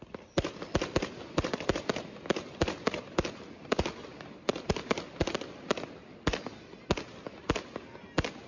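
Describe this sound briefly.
Fireworks and firecrackers going off nonstop.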